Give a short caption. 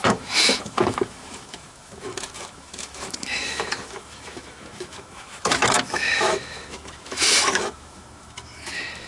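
Metal clicks, taps and knocks of hand tools working a wiper transmission linkage clamped in a small bench vise, pressing out a worn bushing.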